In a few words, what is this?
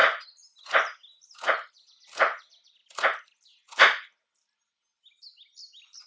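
knife chopping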